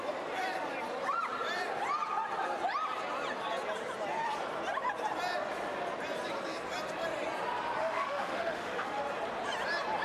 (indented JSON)
{
  "title": "Dumbo, Brooklyn, NY, USA - Come Out and Play-Night Games 2014",
  "date": "2014-07-18 21:10:00",
  "description": "recorded in Dumbo, literally Down Under the Manhattan Bridge Overpass, at Come Out and Play's 2014 Night Games. This was the assembly place for most of the games. Also, cars and occasional subway train pass overhead.",
  "latitude": "40.70",
  "longitude": "-73.99",
  "altitude": "23",
  "timezone": "America/New_York"
}